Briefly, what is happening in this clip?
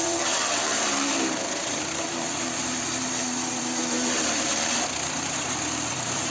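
Small engine of a GTS 1500E cardboard tube shredder running at a steady speed, with four spells of louder grinding as cardboard tubes are fed in and shredded, the engine note dipping under the load each time and recovering.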